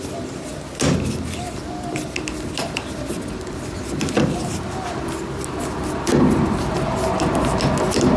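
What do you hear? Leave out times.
Hand screwdriver driving screws into a washing machine's plastic control panel: scattered clicks and knocks of the tool against the plastic.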